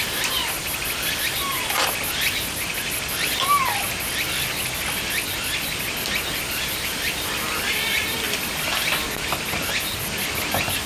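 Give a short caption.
Kittens at play.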